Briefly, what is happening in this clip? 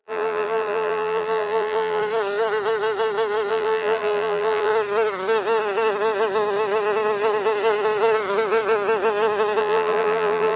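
Housefly buzzing in flight.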